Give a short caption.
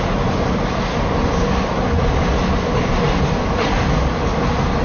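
Interior noise of a Rusich articulated metro train under way: a steady rumble of wheels on rail with a constant hum, and occasional light clicks from the track.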